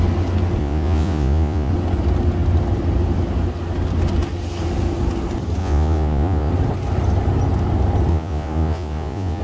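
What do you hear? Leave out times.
Engine of a moving road vehicle running steadily at cruising speed, with road and wind noise, heard from on board.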